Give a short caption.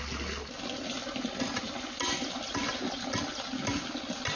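Metal hoe blade chopping into grassy soil.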